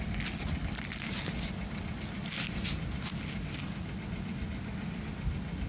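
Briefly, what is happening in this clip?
A steady low rumble.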